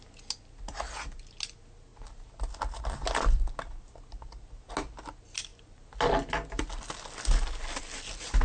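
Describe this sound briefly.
Plastic wrapping torn off a sealed box of trading cards and foil card packs crinkled and ripped open, in repeated bursts of tearing and crinkling. Sharp clicks and knocks of the cardboard box and the cards being handled run between them.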